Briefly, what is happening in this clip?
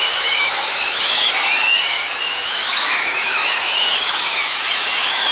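Several electric 1/8-scale GT RC race cars running on the track. Their motors whine at high pitches that waver up and down with the throttle, over a steady rushing hiss.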